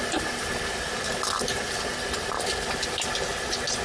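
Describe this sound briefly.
Wooden spatula scraping and knocking against a metal wok as penne, broccoli and chicken are tossed, in irregular clicks and clacks over a steady mechanical hum.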